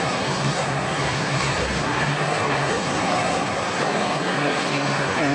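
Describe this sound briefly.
Twin-engine turboprop airliners taxiing, their engines and propellers giving a steady drone with a hum of several even engine tones.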